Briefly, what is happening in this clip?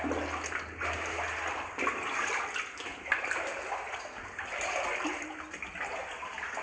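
Legs in waders wading through water on a flooded tunnel floor, sloshing and splashing in surges with the strides.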